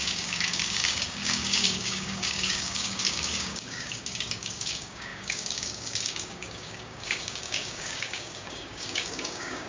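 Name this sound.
water tap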